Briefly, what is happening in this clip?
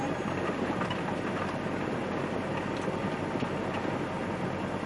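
Steady engine and road noise heard inside a moving semi-truck's cab.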